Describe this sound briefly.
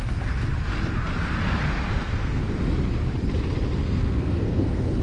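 Wind rushing over a helmet-mounted action camera's microphone as a hardtail mountain bike rolls fast down a dirt trail.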